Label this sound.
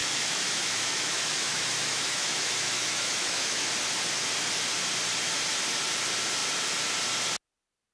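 static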